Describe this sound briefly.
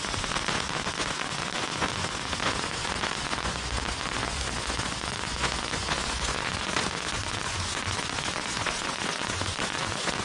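Bright Star Magic Wand yellow-effect handheld fountain firework burning in the hand: a continuous, even hiss of spraying sparks, dense with fine crackles.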